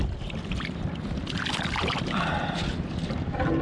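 Knocks, clicks and rustling as a landing net and fresh catch are handled aboard a plastic fishing kayak, with a loud knock right at the start. Wind rumbles on the microphone.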